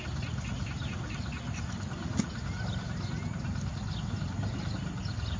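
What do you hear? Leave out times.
Outdoor ambience.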